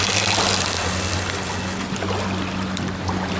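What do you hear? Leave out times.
A fishing cast with a spinning reel.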